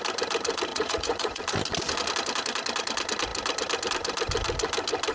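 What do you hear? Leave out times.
Stuart Little Major small air-cooled hit-and-miss engine running on its governor.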